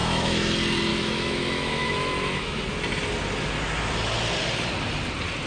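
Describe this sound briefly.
Road traffic.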